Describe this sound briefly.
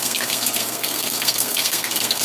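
Heavy winter rain falling steadily on a deck and yard.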